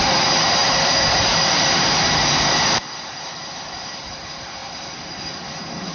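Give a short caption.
Jet engines running on a carrier flight deck.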